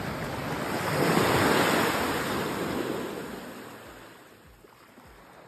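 Surf washing up a beach: a single rush of wave noise that swells over about two seconds, then fades away as the water draws back.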